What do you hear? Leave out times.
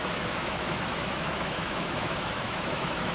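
Water of a small stepped cascade tumbling over rock ledges and splashing down through the rocks below: a steady, even rush with no breaks.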